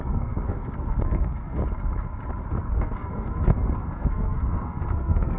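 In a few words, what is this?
wind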